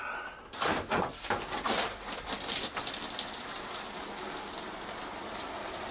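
Hand-held RV shower head spraying into a plastic shower pan. It comes on in uneven spurts about half a second in, then settles into a steady spray as the water pump pushes pink RV antifreeze through the plumbing to winterize it.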